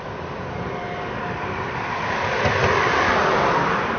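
A vehicle passing close by, its rushing noise swelling to a peak about three seconds in and starting to fade at the end.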